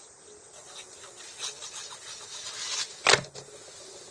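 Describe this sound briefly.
Hands working paper pieces and a glue pen on a craft table.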